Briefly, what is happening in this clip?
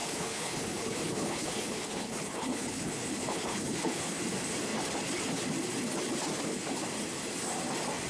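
State Railway of Thailand Express 51 passenger train running along the line, heard from an open carriage window: a steady rumble of wheels on rail with the clickety-clack of the rail joints.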